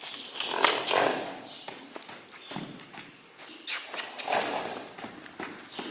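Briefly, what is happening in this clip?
A loose horse trotting around an indoor arena, its hooves beating on the soft dirt footing in a quick run of strikes.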